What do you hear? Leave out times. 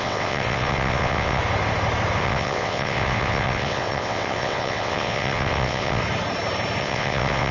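Steady diesel engine and fan noise.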